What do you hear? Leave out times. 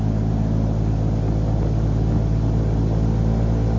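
Airboat's engine and big air propeller running at a steady cruise: a loud, even drone with no change in pitch.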